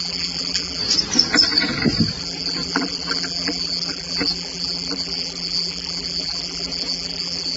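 Crickets trilling faintly and steadily at a high pitch. About a second in, four short sharp high clicks come in quick succession, followed by a brief low thump.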